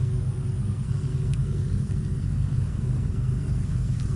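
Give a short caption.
Steady low rumble of wind buffeting an action camera's microphone.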